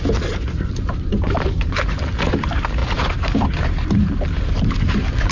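Water lapping and slapping against the hull of a small boat drifting on the bay, with a steady low wind rumble on the microphone and scattered small knocks and clicks of movement in the boat.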